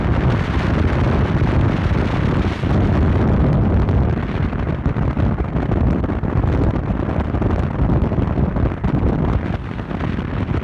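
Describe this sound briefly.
Wind buffeting the microphone of a phone held in a moving car, over steady road noise from the car.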